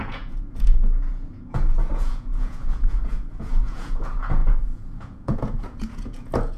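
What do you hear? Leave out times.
Upper Deck hockey card packs being torn open and their wrappers crinkled, with cards and a cardboard blaster box handled. Irregular crackles and rustles throughout.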